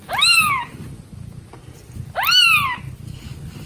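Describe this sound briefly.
One-day-old newborn kitten mewing.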